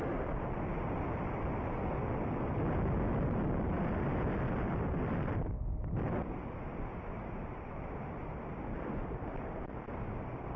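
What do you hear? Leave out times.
Heavy wind buffeting on a helmet-mounted camera's microphone at road speed, over the rumble of the ride.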